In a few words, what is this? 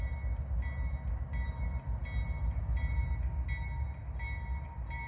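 crossing bell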